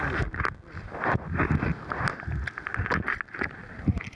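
An octopus's arms gripping and working over a submerged waterproof camera, heard through the camera's own housing. The handling gives irregular knocks, clicks and rubbing over a dull underwater rumble.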